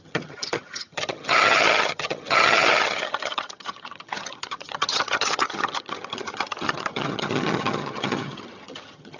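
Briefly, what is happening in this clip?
Small billiard balls rolling and clacking along a plastic rain-gutter marble run: dense clicking and rattling that comes in bursts.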